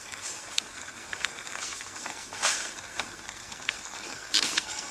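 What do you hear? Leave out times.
Shoes scuffing and creaking on a wooden floor as a martial artist steps and shifts his feet.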